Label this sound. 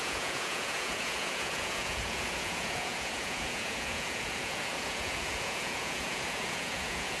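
dam spillway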